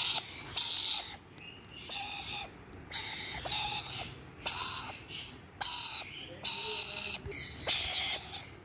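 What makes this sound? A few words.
lory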